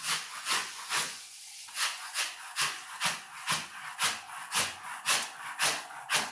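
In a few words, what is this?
ceiling scraping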